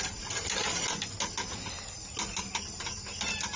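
A run of irregular sharp clicks and crackles, loudest about half a second in, over a steady chirping of crickets.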